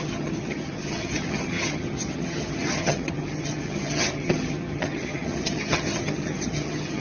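Hands kneading a ball of bread dough on a countertop: faint soft pressing and rubbing, with a few light knocks.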